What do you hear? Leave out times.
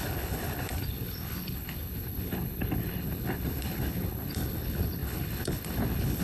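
Several sharp, separate cracks or snaps.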